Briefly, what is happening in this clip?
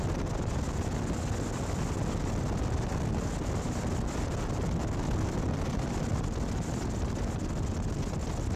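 Ultralight aircraft's engine and propeller running steadily in flight, with heavy wind noise on the microphone.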